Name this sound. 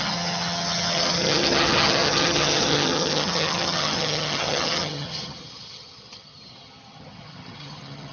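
tractor engine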